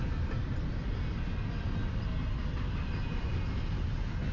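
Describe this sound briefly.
Double-stack intermodal freight train rolling past.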